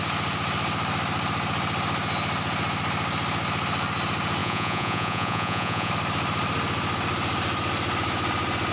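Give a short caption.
Single-cylinder diesel engine of a plastering machine idling steadily.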